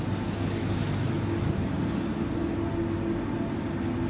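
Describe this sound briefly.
Passenger ferry's engine running on board, a steady low drone with a constant hum.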